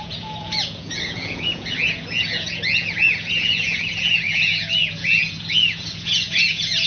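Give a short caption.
A flock of aviary birds calling all at once: a dense chatter of short, overlapping squawks and chirps. A steady low hum runs underneath.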